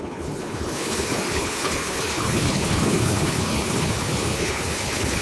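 River water rushing through a dam's sluice gate under high pressure, falling and churning in white water. The steady rush swells about half a second in and then holds loud.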